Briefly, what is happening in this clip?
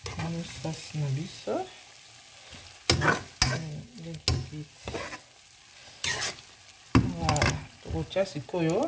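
Chopped okra, tomato and onion frying in oil in a pan while a utensil stirs them, knocking and scraping against the pan again and again at an uneven pace, with a sizzle underneath.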